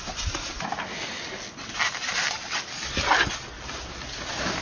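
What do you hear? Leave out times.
Handling noises from packing food into polystyrene foam takeaway boxes: irregular rustles, scrapes and squeaky clicks of the foam boxes and lids.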